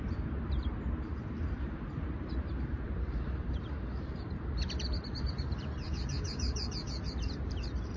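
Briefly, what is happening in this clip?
Caged contest songbirds, among them a linnet hybrid, singing in short bursts of fast twittering trills.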